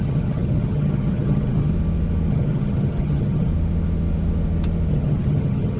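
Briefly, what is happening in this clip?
Helicopter's engine and rotor running steadily: a constant low, humming drone, with a few faint ticks.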